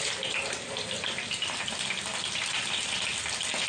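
Sliced onions and curry leaves frying in hot oil in a nonstick pan: a steady crackling sizzle with small pops.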